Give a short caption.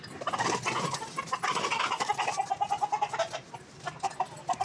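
A chicken clucking.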